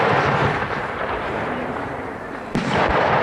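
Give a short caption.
Aerial firework shells bursting.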